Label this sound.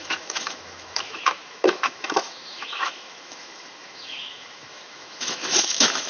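bricks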